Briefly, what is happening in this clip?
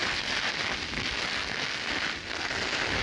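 Heavy rain falling steadily, a dense hiss that swells and eases, with wind buffeting the microphone in a few brief gusts.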